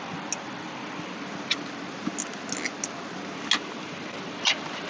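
Scattered sharp clicks and taps from the second-row seat of a Lexus LX 470 being handled, its plastic trim and latch mechanism worked by hand. There are a few faint ticks, then louder clicks about three and a half and four and a half seconds in, and another just before the end.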